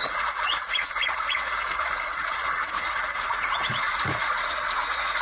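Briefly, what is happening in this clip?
Birdsong with a steady chirring of insects, a nature-sound background.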